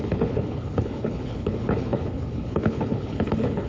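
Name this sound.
fireworks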